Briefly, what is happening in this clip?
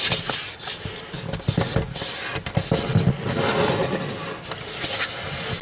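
A square of origami paper being folded by hand: irregular rustling and crinkling, with short sharp scraping strokes as fingers press and run along the creases.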